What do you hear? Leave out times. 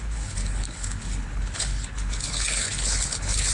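Dry pine needles and twigs crackling and rustling as a gloved hand pushes through the forest litter, with scattered small snaps.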